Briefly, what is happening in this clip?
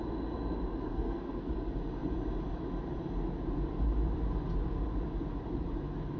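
Stadler Variobahn tram running along its track, heard from the driver's cab: a steady low rumble of wheels on rail with a thin, steady high tone above it.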